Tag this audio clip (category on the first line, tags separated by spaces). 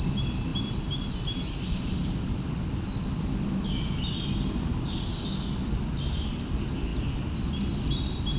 Soundscapes > Nature
data-to-sound sound-installation phenological-recording nature field-recording weather-data modified-soundscape Dendrophone raspberry-pi natural-soundscape alice-holt-forest soundscape artistic-intervention